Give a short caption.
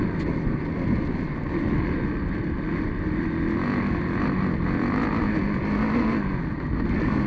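Quad (ATV) engine running hard around a dirt track, heard up close from on board. Its revs keep rising and falling.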